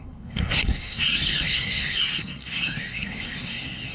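A sharp knock about half a second in, then a fishing reel's drag squealing in wavering pitch for about two seconds as a hooked fish pulls line, fading out before the end.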